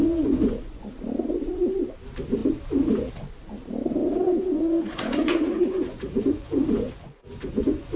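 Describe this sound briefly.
Pigeon cooing.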